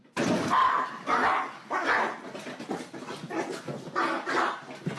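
Small dog barking in a run of short, sharp barks, with a brief lull partway through.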